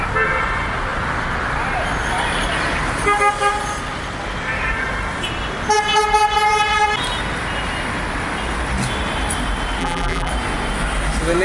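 Busy street traffic with car horns honking over a steady rumble of engines. There are two short toots, about a half and three seconds in, and then a longer horn blast of over a second about five and a half seconds in.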